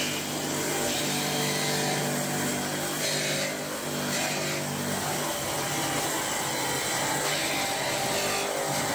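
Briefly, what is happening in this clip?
Flex 24-volt cordless reciprocating saw running steadily under load, its 18-teeth-per-inch light-duty blade sawing into the steel of a trailer frame. The blade's teeth are being stripped off by the heavy steel, so it barely cuts.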